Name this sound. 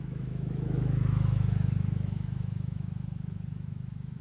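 motor vehicle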